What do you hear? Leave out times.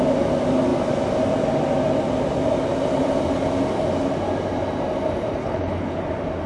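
Transperth A-series two-car electric train pulling away from the platform.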